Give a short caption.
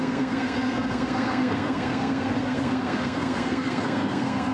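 Double-stack intermodal freight cars rolling past: a loud, steady rumble of steel wheels on rail with a steady hum underneath.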